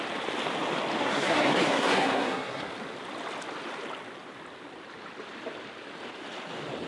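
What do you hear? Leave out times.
Sea waves washing onto the shore.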